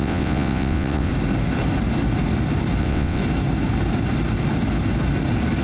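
Steady cabin noise of a Boeing 737-900ER on approach, heard inside the cabin over the wing: the CFM56-7 turbofans and rushing airflow make an even, low rumble with a faint steady hum above it.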